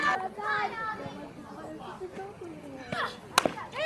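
Players and spectators chattering and calling out, then a single sharp crack of a bat hitting a softball near the end.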